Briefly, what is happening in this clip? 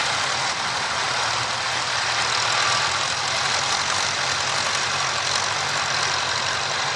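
Vintage tractor engines running steadily as they plough.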